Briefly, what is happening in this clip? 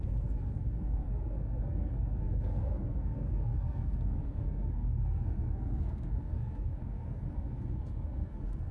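Car being driven: a steady low rumble of engine and tyre noise.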